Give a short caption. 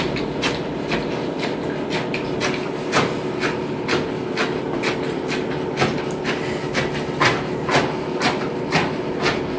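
Hands squeezing and stirring through a plastic basin full of pomegranate arils, crushing them to release the juice.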